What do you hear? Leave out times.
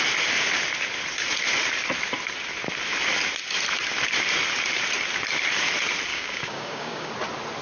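Forest ambience with high chirping calls.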